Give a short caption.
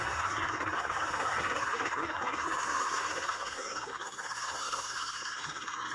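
Wheat seed drill in motion.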